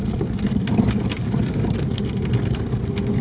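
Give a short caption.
Off-road vehicle driving slowly over a rough snowy forest track, heard from inside the cab: a steady low engine and drivetrain rumble with scattered small knocks and rattles from the cab and body over the bumps.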